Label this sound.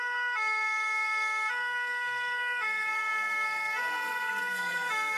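fire engine siren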